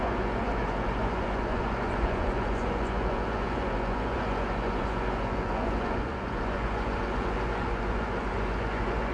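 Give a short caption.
Fire engine's engine idling steadily, a constant hum with steady tones under it.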